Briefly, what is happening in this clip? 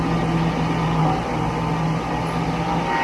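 Snowmobile engine running steadily under way, heard from the rider's seat as a constant hum over track and wind noise.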